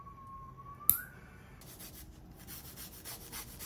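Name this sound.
nail file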